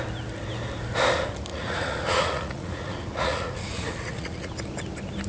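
A man's heavy, shaky breathing: four loud breaths about a second apart as he comes down from the adrenaline of the shot.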